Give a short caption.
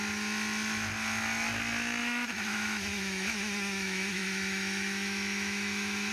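Formula 3 race car engine heard from its own onboard camera, with wind noise over the open cockpit.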